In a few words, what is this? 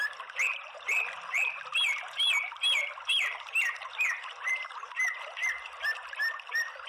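leafbird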